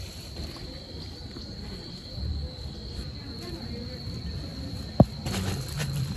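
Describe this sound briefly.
Insects trilling outdoors at one steady high pitch.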